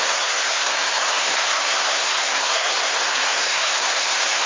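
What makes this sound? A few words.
stream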